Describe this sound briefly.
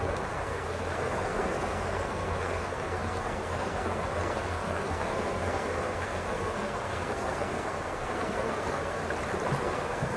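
A shallow river rushing over a rocky riffle: a steady, even sound of running water.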